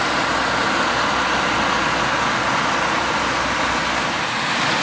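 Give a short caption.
Ocean surf washing onto the shore, a steady rush of noise.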